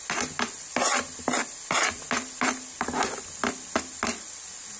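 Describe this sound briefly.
Food sizzling in a pan while a utensil stirs it, knocking and clinking against the pan.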